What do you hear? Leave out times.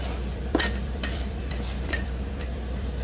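About four light clinks of a china plate and spoon knocking against the rim of a stainless steel mixer-grinder jar as fried onions are scraped in, a couple of them with a short metallic ring.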